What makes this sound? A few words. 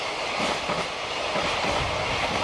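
freight train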